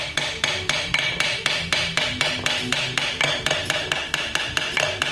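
A hand hammer striking metal in quick, steady blows, about four or five a second, each blow with a short metallic ring.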